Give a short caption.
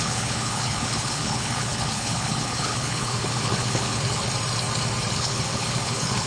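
Small savory pancakes sizzling steadily in hot oil in a nonstick frying pan, with a few faint crackles and a steady low hum underneath.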